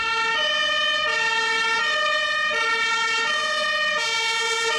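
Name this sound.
fire engine siren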